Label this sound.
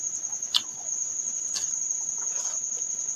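cricket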